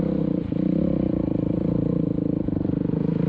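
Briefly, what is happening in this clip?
Dirt bike engine running under way, its pitch rising and easing with the throttle, with occasional knocks and clatter from riding over rough ground. The engine runs strongly, which the rider puts down to a freshly changed spark plug.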